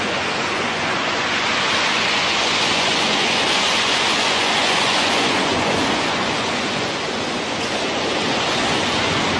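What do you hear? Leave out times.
Ocean surf.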